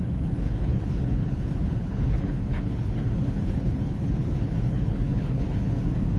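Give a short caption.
Steady low rumble inside a car's cabin as it creeps along in heavy rain, with rain on the car.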